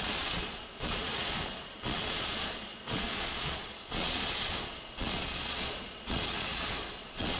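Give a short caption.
Virginia & Truckee No. 29, an oil-fired 2-8-0 steam locomotive, chuffing slowly as it pulls ahead with its cylinder cocks open to warm up the cylinders, each beat a rush of hissing steam.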